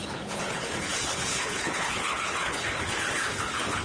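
Freight cars (covered hoppers, then gondolas) rolling past: the steady rumble of steel wheels on the rails, with repeated irregular clicks as the trucks go over the track.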